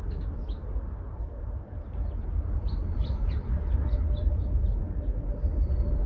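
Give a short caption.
Small birds chirping in short, scattered calls over a steady low rumble of outdoor background noise.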